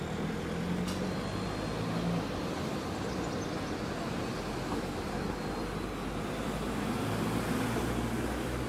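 Steady road-traffic noise, with the low engine hum of a passing vehicle about half a second in and another near the end.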